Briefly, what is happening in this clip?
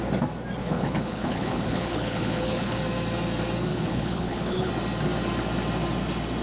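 Tata Hitachi crawler excavator's diesel engine running steadily under load while the machine digs.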